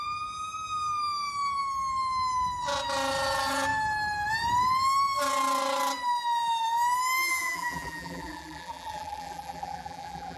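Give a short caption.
Fire truck (quint) siren wailing, its pitch rising quickly and falling off slowly, growing louder as the truck approaches.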